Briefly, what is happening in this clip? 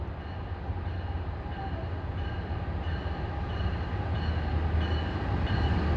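Diesel freight train approaching and passing.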